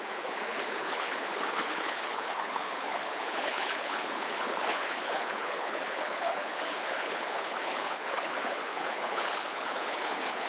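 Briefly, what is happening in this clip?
Shallow East Fork San Gabriel River rushing steadily over rocks, with occasional splashes from hikers' feet wading through the water.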